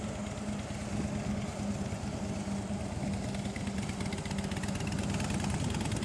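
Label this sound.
motorcycle engine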